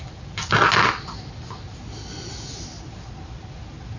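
Small scissors snipping through a ribbon and being put down on the cutting mat: a short double clatter about a second in, followed by a faint rustle of ribbon being handled.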